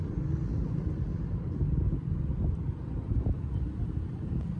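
A motorcycle ride heard from the saddle: a steady low rumble of wind buffeting the microphone, mixed with the bike's engine running at an even cruising speed.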